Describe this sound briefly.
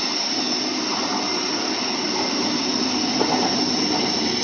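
WAP-7 three-phase electric locomotive approaching and passing, a steady high-pitched whine over the running noise of the train.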